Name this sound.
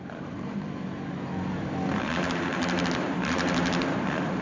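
ATV engine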